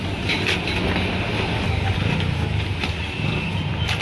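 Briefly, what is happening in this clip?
Hands repacking plastic packing inserts into a metal parts tin: several sharp clicks and knocks scattered through, over a steady low rumble of background noise.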